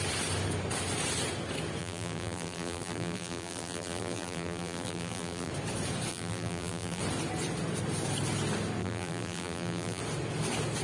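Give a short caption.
Rustling and scratching of a padded nylon jacket being handled, turned and folded.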